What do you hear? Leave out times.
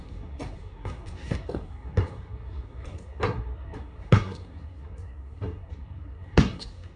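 Basketball being shot at a hoop and bouncing on a concrete pad: a dozen or so irregularly spaced thuds, a few much louder than the rest.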